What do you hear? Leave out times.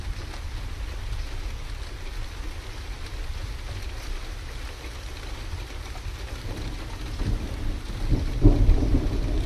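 Thunderstorm.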